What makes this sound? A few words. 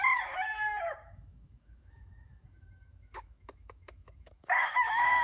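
rooster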